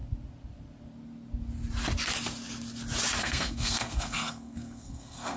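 Pages of a paperback book being turned and handled: soft papery rustles in a few short bursts, the busiest stretch in the middle.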